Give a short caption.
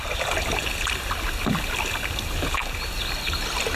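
Canoe paddle dipping and pulling through the water, with irregular small splashes, drips and light knocks, over a steady low rumble.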